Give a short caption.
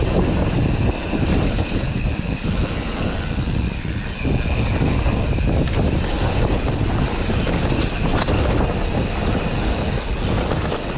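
A mountain bike ridden fast along a dirt singletrack: tyres rolling over dirt and roots, the bike rattling, and wind rushing over the microphone.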